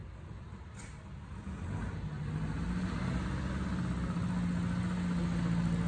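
Vintage roadster's engine idling with a steady low drone, growing louder from about one and a half seconds in. A brief short hiss comes about a second in.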